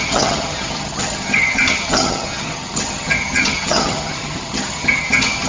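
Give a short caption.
Automatic tea-bag packing machine running.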